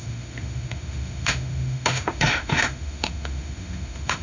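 Sharp clicks and snaps of a Verus Iron Shield phone case being fitted: its aluminum bumper band knocked and pressed over the inner case on a Galaxy S5. About seven separate clicks, irregular, from about one and a half seconds in to near the end.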